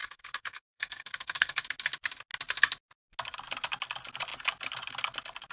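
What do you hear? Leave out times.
Fast typing on mechanical keyboards heard through a headset microphone: a Razer Huntsman Tournament Edition with red optical linear switches first.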